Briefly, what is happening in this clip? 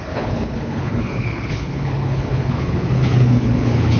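Steady low rumble of background noise, growing somewhat louder, with a few faint knocks.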